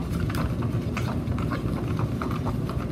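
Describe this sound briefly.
Wooden craft stick stirring glue and gel food colouring in a plastic tub: faint, irregular small clicks and taps of the stick against the container.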